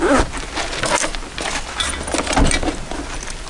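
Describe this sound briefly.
Zipper on a soft bag being pulled.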